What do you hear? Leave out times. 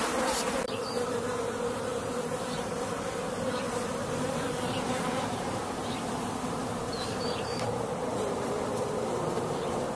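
Many honey bees buzzing in a steady drone around their nest.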